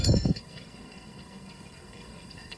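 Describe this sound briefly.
Bells on grazing sheep clinking and ringing over a gusty rumble of wind on the microphone.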